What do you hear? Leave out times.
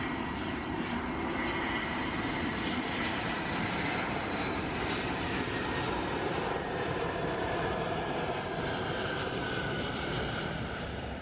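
Airbus A321 jet engines running on final approach, a steady noise with a high whine that slowly drops in pitch.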